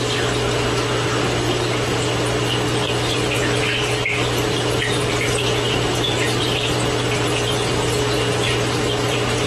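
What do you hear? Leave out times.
Fish tank water dripping and trickling over a steady low hum from the tank's pump or filter, with many small drips and ticks.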